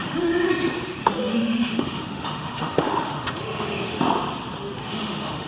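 Tennis ball struck by rackets and bouncing on a hard court in a rally: sharp pops about a second in, around three seconds and again just past four. Voices run underneath.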